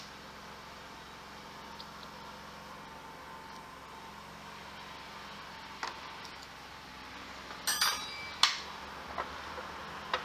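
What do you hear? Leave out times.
Scattered metallic clicks, taps and clanks of hand tools handled and used on a scooter, over a steady low hum.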